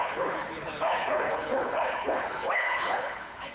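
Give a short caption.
Dogs barking several times, with people's voices in the background.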